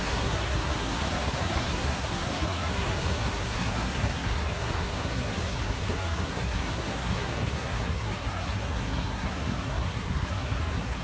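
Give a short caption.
Water gushing from the open gates of a concrete dam spillway and crashing over rocks below: a steady, loud rush of whitewater.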